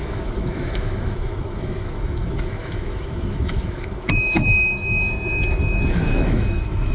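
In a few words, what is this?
bicycle bell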